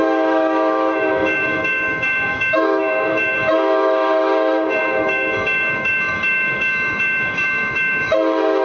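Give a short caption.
Passenger train's multi-chime air horn blowing a long string of drawn-out blasts, one after another with only short breaks, as the train approaches on street-running track.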